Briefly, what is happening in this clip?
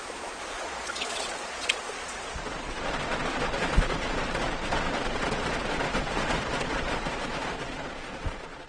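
Water trickling in a small creek.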